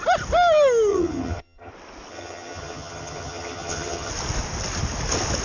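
A person whooping in excitement, four short rising whoops and then one long falling one, over the rush of whitewater. The sound cuts off abruptly just before one and a half seconds in, then the rushing of fast river water over a riffle returns and builds.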